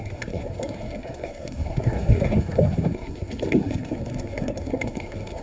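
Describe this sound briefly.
Scuba diver's exhaled bubbles gushing from the regulator, heard underwater.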